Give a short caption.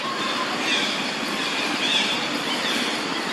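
Steady outdoor background noise.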